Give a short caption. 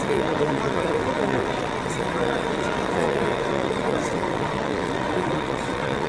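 Indistinct voices talking steadily, unintelligible, with a faint steady hum underneath.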